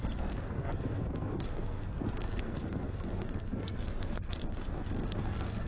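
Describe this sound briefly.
Heavy wind noise buffeting the microphone during a fast mountain-bike descent on a Merida One-Sixty, over a steady low rumble. Many short rattling clicks from the bike run through it.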